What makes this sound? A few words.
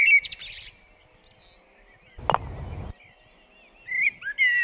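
bird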